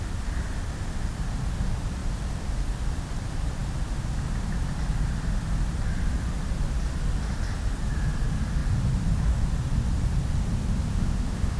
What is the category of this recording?
Soundscapes > Nature